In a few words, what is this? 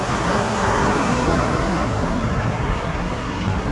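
wind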